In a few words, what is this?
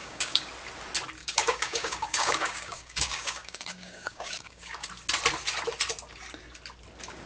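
bath splashing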